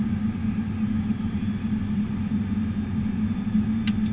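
Steady flight-deck noise of an aircraft on approach: a constant low hum with a rush of air over it. A few faint clicks come near the end.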